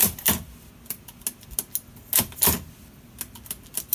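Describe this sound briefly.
Simplex L1000 mechanical pushbutton lever lock being worked by hand: sharp metallic clicks and clacks from its buttons, lever and latch as the new code is tried.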